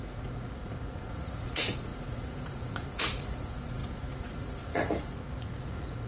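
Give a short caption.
Electrician's scissors snipping the excess wire leads of soldered components on a circuit board.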